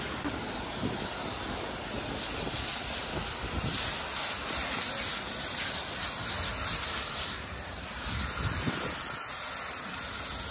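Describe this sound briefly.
Pressure-washer snow foam lance spraying foam onto a car.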